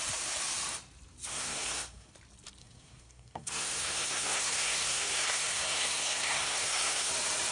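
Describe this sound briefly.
Garden hose spray nozzle jetting water onto golf cart batteries, rinsing off the baking soda and water mixture used to neutralize terminal corrosion.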